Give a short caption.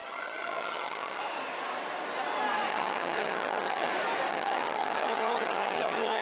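Crowd chatter.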